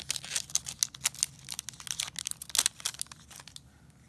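Crackling and crinkling of a trading-card pack's wrapper, a rapid run of small sharp crackles as the pack is handled and torn open, thinning out near the end.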